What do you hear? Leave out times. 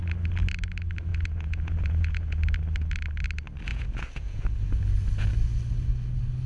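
Motorboat engine running steadily with water splashing and slapping against the hull.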